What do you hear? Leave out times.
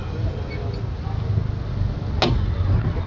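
Street background noise.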